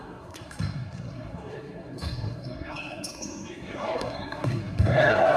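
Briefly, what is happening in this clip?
Volleyball rally in a gymnasium: several sharp smacks of the ball being served, passed and hit, echoing in the hall.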